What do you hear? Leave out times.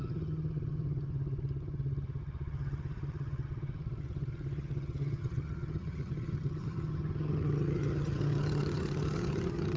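Honda mini dirt bike's small single-cylinder four-stroke engine running while being ridden.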